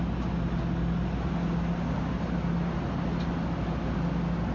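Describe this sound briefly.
NJ Transit multilevel passenger train moving slowly past the platform, a steady low rumble with a constant hum.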